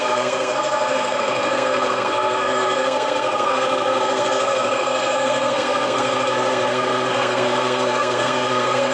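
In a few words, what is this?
milling machine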